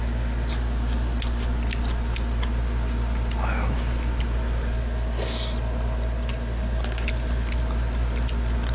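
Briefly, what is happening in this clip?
Close-miked eating of a bowl of jjamppong noodles.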